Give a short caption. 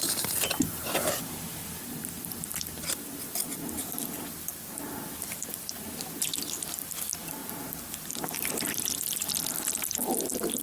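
Kitchen scissors snipping lengthwise through grilled pork ribs held in metal tongs.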